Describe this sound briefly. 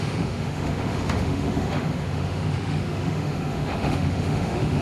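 Mobile crane's diesel engine running steadily, with a few sharp knocks and clanks at irregular times.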